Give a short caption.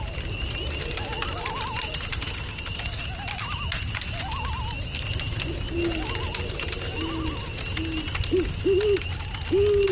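Night-forest ambience: crickets chirring steadily, a campfire crackling with sharp pops, and frogs giving short wavering calls.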